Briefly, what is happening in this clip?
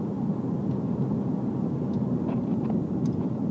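Steady low rumble of a car driving, its engine and tyres heard from inside the cabin, with a few faint clicks.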